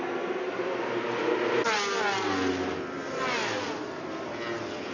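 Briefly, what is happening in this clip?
Racing superbike engines at high revs: a steady engine note.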